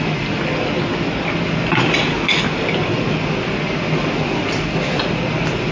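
Two sharp clinks of cutlery or fingers against a china plate, about one and a half and two seconds in, with a few fainter clicks, over a steady background hum.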